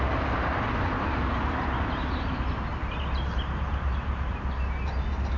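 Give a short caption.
A train on the line rolling away.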